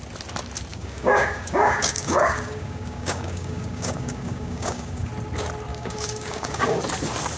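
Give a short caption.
Dogs barking in short single barks.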